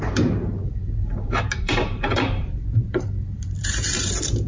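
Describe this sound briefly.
Hand-operated bench sheet-metal bender being worked on a small test plate.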